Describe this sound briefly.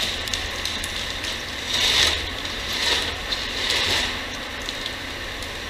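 Timberjack 1470D forestry harvester heard from a distance, its head feeding and delimbing a spruce stem.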